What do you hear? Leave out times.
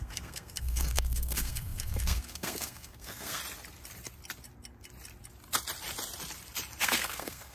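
Footsteps crunching and rustling through dry fallen leaves.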